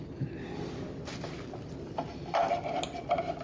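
Light clicks and knocks of hard 3D-printed model parts being handled. The loudest knock comes about two and a half seconds in, followed by a few smaller clicks.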